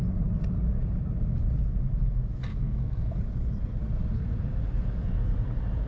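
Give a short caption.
A motor vehicle's engine running with a steady low drone, with a few faint ticks along the way.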